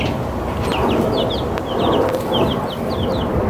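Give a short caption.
Young chicks peeping.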